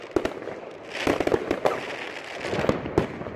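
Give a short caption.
Fireworks going off.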